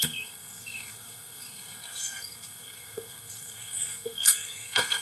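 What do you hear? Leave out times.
A tobacco pipe being relit with a metal flip-top lighter: a sharp click early on, faint puffing.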